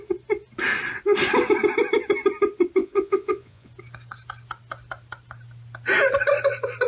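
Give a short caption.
Uncontrollable human laughter in three long bouts of rapid, pulsed 'ha-ha-ha'.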